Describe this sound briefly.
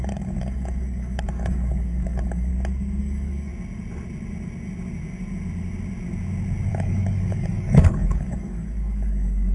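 Rock crawler's engine running at low speed, its revs swelling and dropping, as it works under load up a steep rock ledge.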